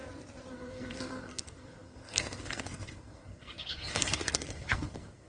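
Kurrichane thrush bathing in shallow water, splashing and fluttering its wings in quick bursts. The bursts begin a little over one and a half seconds in and are thickest about three and a half seconds in. Before them there is a faint steady insect buzz.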